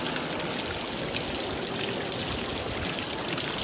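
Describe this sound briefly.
Fountain water spraying from a bronze sculpture and splashing into its pool, a steady rushing patter.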